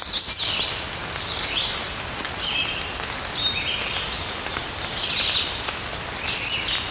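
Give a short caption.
Small songbirds chirping and singing continuously.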